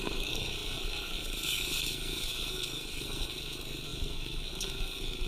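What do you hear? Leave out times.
Suzuki 110 pit bike's small single-cylinder four-stroke engine running under throttle on a rough dirt trail.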